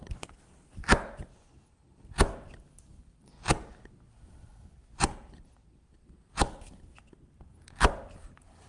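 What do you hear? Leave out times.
A sharp 1-inch firmer chisel pushed down by hand, vertically paring the rounded end of a wooden wedge in little nibbles: a crisp snick each time the cut goes through and the edge meets the benchtop.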